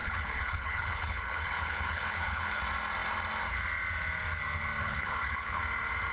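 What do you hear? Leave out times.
Formula Vee race car's air-cooled Volkswagen flat-four engine running hard at racing speed, recorded by the car's onboard camera.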